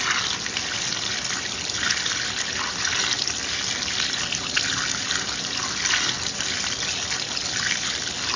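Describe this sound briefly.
Water pouring into the tub of a 2012 LG top-load washer as it fills early in a Normal cycle: a steady, unbroken splashing stream.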